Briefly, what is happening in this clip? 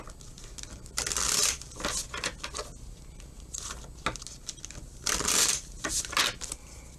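A tarot deck being shuffled and handled: a string of light clicks and taps.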